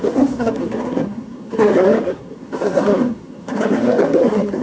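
Fingers scratching and rubbing on a wooden tabletop in a run of uneven rasping strokes, about one a second.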